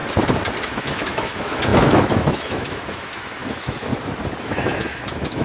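Small, light clicks and ticks of jewelry wire being twisted and bent by hand into a ring, with a brief rustle about one and a half seconds in.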